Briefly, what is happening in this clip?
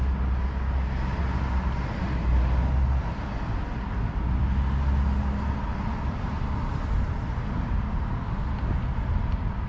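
Steady low engine rumble with a faint steady whine above it.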